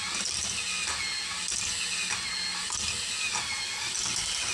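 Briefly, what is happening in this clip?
K'nex ball machine running: a steady plastic ratcheting clatter from its motor-driven lift and gears.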